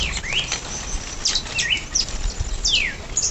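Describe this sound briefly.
Birds calling outdoors.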